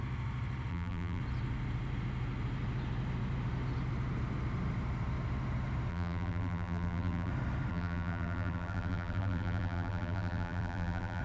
An der Anlegestation Hügel der Weissen Flotte. Der Klang eines Flugzeugüberflugs über den see, dann die Ankunft eines Boots, Passagiere, die das Boot besteigen und die Abfahrt des Bootes.
At the landing station Hügel of the white fleet. The sound of a plane crossing the lake, the arrival of a boat, passengers talking and entering the boat and the departure of the boat.
Projekt - Stadtklang//: Hörorte - topographic field recordings and social ambiences